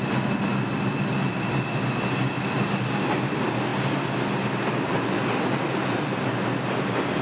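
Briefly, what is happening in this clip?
New York City subway train running along the station platform: a steady loud rumble and rattle of the cars.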